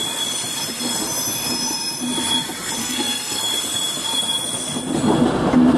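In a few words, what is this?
diesel locomotive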